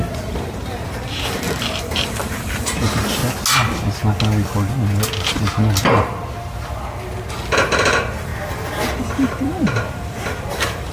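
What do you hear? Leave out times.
Occasional sharp metal knocks and clinks from steel pallet-rack shelving as a person climbs along it.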